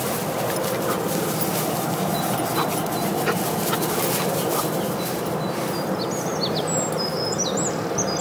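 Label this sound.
outdoor ambience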